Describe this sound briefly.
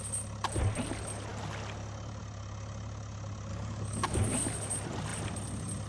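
A heavy-machine engine runs with a steady low hum, with a few sharp knocks and a high whine that comes and goes.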